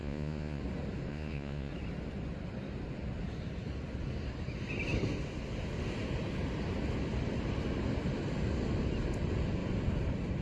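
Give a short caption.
Wind rumbling on the microphone over ocean swell washing against a rock cliff.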